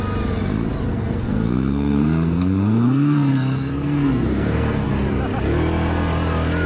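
A small off-road vehicle's engine running under way, its revs climbing about one and a half seconds in, holding briefly, then dropping back about four seconds in.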